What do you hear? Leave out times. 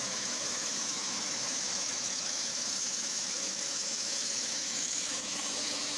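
Stainless-steel soybean washing machine running: a steady motor drone with rushing water as the beans are washed and flushed through its spout into the tank.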